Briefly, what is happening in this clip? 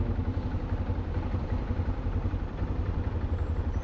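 Motorcycle riding through city traffic: a steady engine drone with road and traffic noise around it.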